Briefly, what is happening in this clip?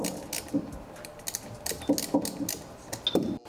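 Rapid, uneven clicking of a worm-drive hose clamp being unscrewed on a car's air-intake elbow.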